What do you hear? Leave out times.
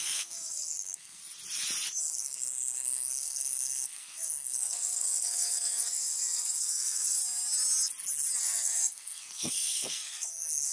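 Angle grinder with an abrasive disc grinding the edge of a spring-steel knife blank.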